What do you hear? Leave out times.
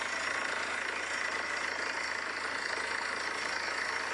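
Truck-mounted borewell drilling rig drilling steadily: its engine runs under load while compressed air blows rock dust out of the bore, a loud, unbroken machine din.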